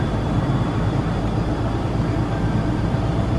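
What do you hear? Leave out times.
Steady background noise of a room, a low rumble with a hiss over it and no distinct events.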